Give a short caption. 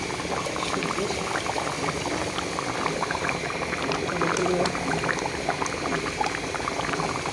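Beef and potato curry boiling in a karahi, the thick sauce bubbling and popping steadily with a dense crackle.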